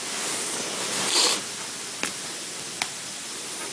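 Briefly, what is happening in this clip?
Blue-nose American pit bull terrier chewing a toy.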